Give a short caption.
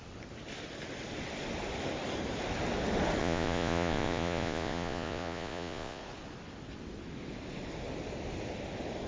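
Ocean surf washing onto a sandy beach, rising and falling in long swells as waves break.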